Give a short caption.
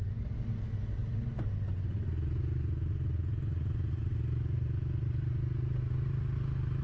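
Off-road vehicle engine running steadily at low trail speed over a rough, muddy track, with a few knocks and clatters from the bumpy ground.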